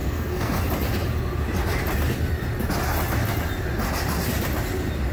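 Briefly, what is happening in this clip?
Double-stack intermodal freight cars rolling past at speed: a steady, loud rumble of steel wheels on rail, with repeated clatter as wheel sets pass over the rail joints.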